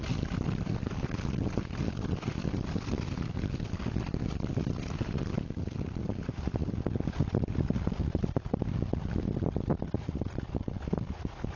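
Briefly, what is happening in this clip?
Class 37 diesel locomotive's English Electric V12 engine working hard under power, heard from an open window just behind it.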